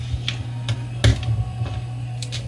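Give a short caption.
Light clicks and ticks of small plastic Lego minifigure pieces being handled, as an arm is pressed onto a figure's torso.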